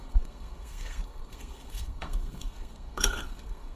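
A metal spoon tossing wild chives in a soy-based sauce in a ceramic bowl: soft wet squishing, with a few sharp clinks of the spoon against the bowl, the loudest a little after three seconds in.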